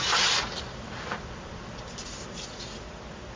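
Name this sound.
wood handling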